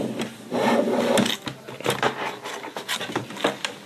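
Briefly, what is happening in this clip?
Small hard-plastic Shopkins basket and toy being handled: a string of irregular clicks, taps and scrapes.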